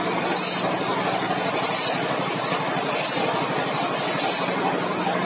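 Automatic band saw blade sharpening machine grinding the teeth of a sawmill band saw blade: a steady motor hum with a short, high grinding hiss each time the abrasive wheel drops into a tooth, repeating about every two-thirds of a second.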